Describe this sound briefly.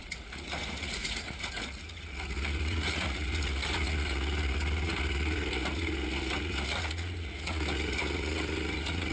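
Trophy truck's engine heard from inside the cab on a dirt trail, rising and falling in pitch with the throttle.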